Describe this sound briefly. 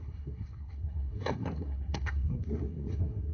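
Split firewood pieces knocking against each other and the pickup truck bed as they are tossed in and picked up: a dozen or so sharp knocks at uneven intervals, over a steady low rumble.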